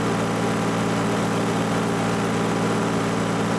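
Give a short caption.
Cat D5 bulldozer's diesel engine running steadily.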